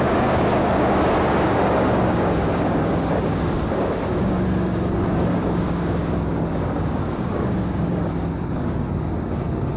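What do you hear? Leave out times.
Motorcycle engine running at cruising speed under heavy wind rush on the microphone, its pitch shifting a few times.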